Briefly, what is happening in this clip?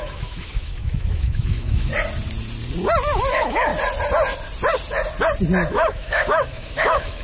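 A dog whining.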